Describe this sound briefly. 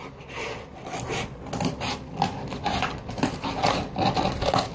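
Scissors cutting through cardboard in short, irregular snips, with the cardboard rustling as it is handled.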